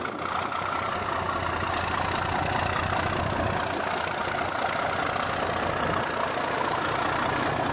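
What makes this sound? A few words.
diesel locomotive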